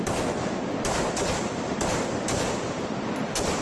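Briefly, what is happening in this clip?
AR-15 carbine gunfire: a long string of shots, each ringing out with a heavy echo that fills the gaps.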